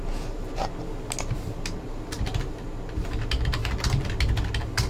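Typing on a computer keyboard: a few scattered key clicks, then a quick run of keystrokes from about two seconds in.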